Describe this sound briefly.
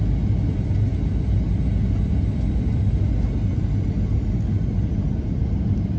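Cabin noise inside a Boeing 737-900ER airliner: a steady low rumble of its two CFM56 jet engines and the airflow over the fuselage.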